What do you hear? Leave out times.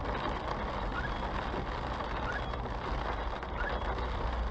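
Car interior noise while driving at about 40 km/h on a wet road: a steady hiss of tyres and rain with an engine and road hum.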